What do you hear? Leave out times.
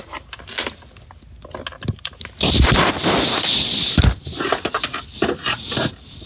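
Handling noise: scattered light clicks and taps.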